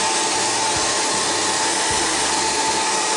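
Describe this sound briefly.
Hot-air blower running steadily, a loud rush of air with a steady whine, heating vinyl wrap so it softens and molds to the phone's edges.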